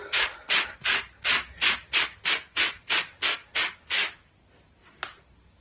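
Metal-pin cat slicker brush scraped in quick, even strokes through a shaggy rug's pile, about three strokes a second, combing cat hair and fluff out of it. The strokes stop a little over four seconds in, and a single short click follows about a second later.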